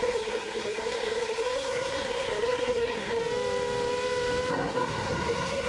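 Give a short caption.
The 2300 kV brushless motors and propellers of a 250-size FPV racing quadcopter whine steadily, picked up by its onboard camera. The pitch wavers slightly as the throttle changes.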